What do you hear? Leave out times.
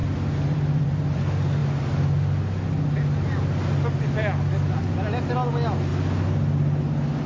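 A sportfishing boat's engines run with a steady drone while the boat is under way, with the rush of its wake and choppy water. Short indistinct voices come in a few times.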